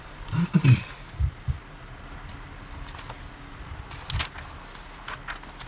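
Plastic Lego pieces knocking and clicking as the model is handled and parts are pressed together: a cluster of dull thumps about a second in, then scattered sharp clicks.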